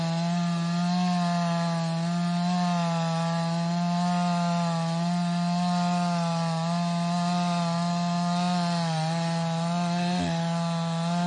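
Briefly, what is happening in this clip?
Petrol chainsaw running steadily under load while cutting through a large log.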